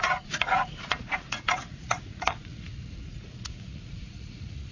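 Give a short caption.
Garlic frying in oil in a pan on a portable gas stove.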